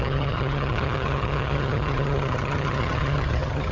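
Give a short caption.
Sprinter motorhome running, a steady deep engine rumble under a broad rushing noise that rises and falls.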